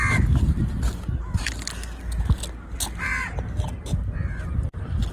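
A crow cawing twice, the calls about three seconds apart.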